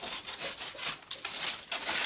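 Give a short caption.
A sharpened old metal spatula scraping cement and old wallpaper off a log wall.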